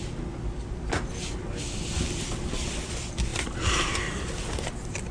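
Trading cards being handled on a table: one sharp tap about half a second in, then a few light ticks and soft rustling of card stock.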